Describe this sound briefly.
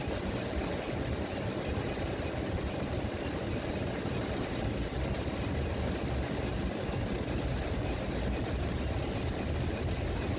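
Steady noise heard inside a car driving in heavy rain: a low rumble of the car and surrounding traffic, with the hiss of rain and wet road.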